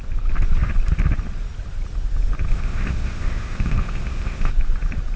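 Water lapping and sloshing close to the microphone in a strong current, in irregular surges, over a steady low rumble of wind on the microphone.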